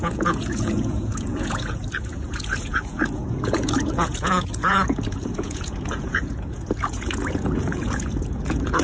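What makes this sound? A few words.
duck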